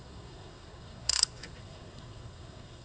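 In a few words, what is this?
footsteps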